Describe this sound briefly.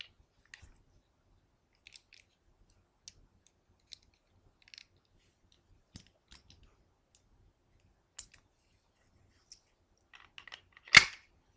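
Sharp metallic clicks from a Walther PPS 9mm pistol and its magazine being handled during a magazine swap.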